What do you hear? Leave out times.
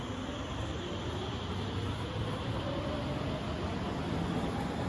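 Vienna U6 metro train pulling out of the station.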